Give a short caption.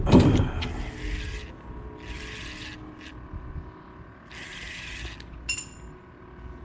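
Spinning reel whirring in four short spurts as a hooked peacock bass is reeled in.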